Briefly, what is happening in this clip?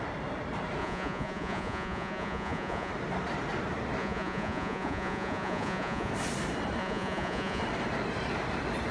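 New York City subway E train rumbling into an underground station and braking to a stop.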